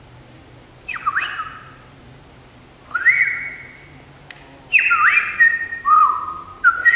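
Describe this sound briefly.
Improvised whistle-like mouth sounds from a sound poet: clusters of short, pure, swooping notes that mostly fall in pitch.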